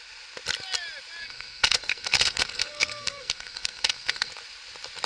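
Waterfall pouring over and around a camera at close range: a steady hiss of falling water with many sharp cracks and splatters as the water strikes the camera. The splatters are densest from about one and a half seconds in until near the end.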